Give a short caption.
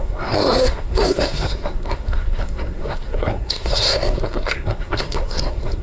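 Close-up eating sounds: biting and chewing a crisp fried egg and slurping noodles, in irregular wet bursts with short pauses between them.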